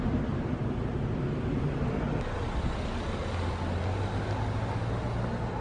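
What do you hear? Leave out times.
Steady traffic and car noise in a parking lot.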